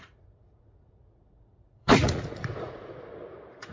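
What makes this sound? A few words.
rifle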